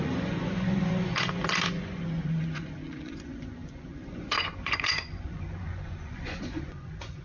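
Ice cubes dropped into a glass tumbler, clinking sharply against the glass: a couple of clinks about a second in, then three more about four and a half seconds in.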